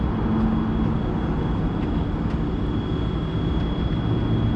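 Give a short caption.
Bobcat S530 skid steer's diesel engine idling steadily, with a thin high whine running over the low drone.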